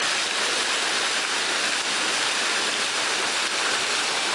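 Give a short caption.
Water pouring and splashing from the buckets of Asakura's wooden triple waterwheel as it turns, and churning in the channel below: a steady rushing that shifts in tone a few times.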